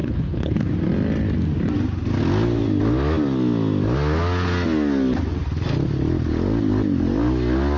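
Trail motorcycle engine being revved, its pitch rising and falling over and over as the throttle is blipped, over a steady low engine rumble.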